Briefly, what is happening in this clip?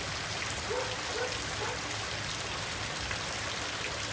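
Steady rain falling, with scattered sharper drop hits, over floodwater running across a paved yard.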